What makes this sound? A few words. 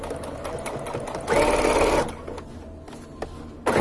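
sewing machine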